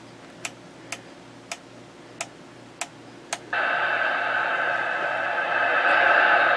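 President Johnny III USA CB radio's channel selector knob clicking through seven channel steps, about two clicks a second. About three and a half seconds in, on channel 14, a steady received signal comes from the radio's speaker and carries on.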